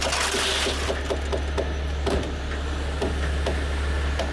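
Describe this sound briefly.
Heavy machinery running with a steady low drone.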